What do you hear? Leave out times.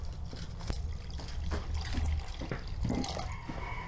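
Food prep by hand: meat sloshed and washed in a bowl of water.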